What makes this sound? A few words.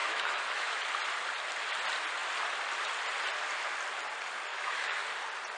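rushing water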